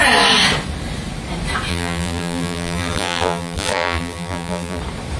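A strained groan of effort falling in pitch about half a second in, then two loud thuds of dumbbells dropped to the floor, under a second apart, about three and a half seconds in.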